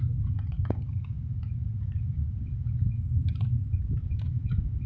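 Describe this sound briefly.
Ambience from a small boat on a river: a steady low rumble with scattered faint ticks, clicks and drips.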